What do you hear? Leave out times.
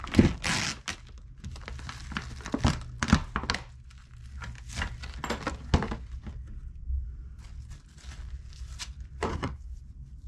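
Plastic film on a supermarket tray of raw chicken breasts crinkling and tearing in irregular crackles as it is pulled open by hand and the breasts are taken out.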